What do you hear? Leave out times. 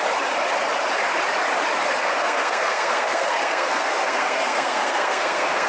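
A river in flood after heavy rain, rushing over a low weir: an even, steady rush of falling water.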